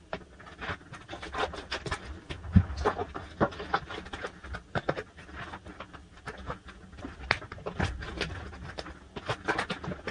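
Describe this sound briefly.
Clear plastic photocard sleeves in a three-ring binder rustling and crinkling as pages are lifted and turned on the metal rings, with many small irregular clicks.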